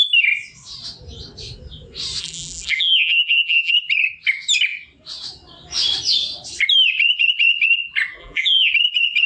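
Orange-headed thrush (anis merah) singing: loud varied phrases with quick runs of short repeated notes, one run in the middle and two more in the second half.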